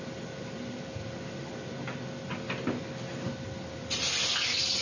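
Tempeh slices dropped into hot oil in a wok, setting off a loud frying sizzle that starts suddenly about four seconds in. Before that, only a few faint clinks.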